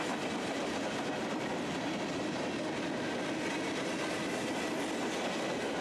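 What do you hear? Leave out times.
Freight train of gondola cars rolling past close by: a steady, loud rumble of steel wheels on rail with clickety-clack over the rail joints. A faint steady ringing tone rides over it.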